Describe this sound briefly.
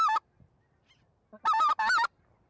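Specklebelly (white-fronted goose) call blown by hand in loud bursts of quick, high yelping notes, about seven runs with short pauses between, imitating white-fronted geese to bring passing birds in.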